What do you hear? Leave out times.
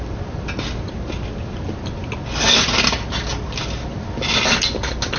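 Handling noises of small plastic sauce cups moved on a ceramic plate: a few short scraping rubs.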